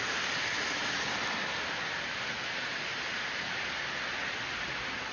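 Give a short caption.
Electric model circus train, started by a layout push button, running along its track. The wheels and motor make a steady rushing rumble that slowly fades as the train moves off.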